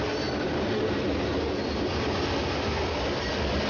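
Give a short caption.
Freight cars of a mixed manifest train rolling past close by: covered hoppers, tank cars and loaded lumber flatcars, their steel wheels running steadily over the rails.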